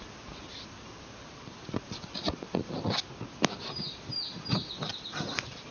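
Open-air shoreline ambience with a steady hiss. About one and a half seconds in, a run of sharp clicks and knocks starts and lasts about four seconds, and a bird gives three short, high, falling chirps near the middle.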